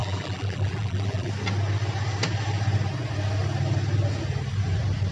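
Hot air SMD rework station running with a steady low hum while it blows hot air onto the stencil to melt solder paste into new balls on the eMMC chip. Two faint ticks come about one and a half and two and a half seconds in.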